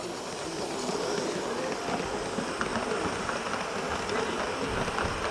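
Gauge 1 live-steam model train running close past on its track, the coaches and wagons rolling by. There is a rumbling clatter of many small wheel clicks on the rails, getting louder as the train goes by.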